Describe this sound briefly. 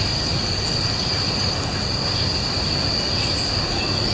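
A dove cooing in short low phrases.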